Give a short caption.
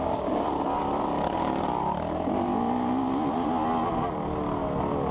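Enduro dirt bike engine ridden hard, heard close up from the rider's helmet, revving up and down continually as the throttle is opened and shut along the trail.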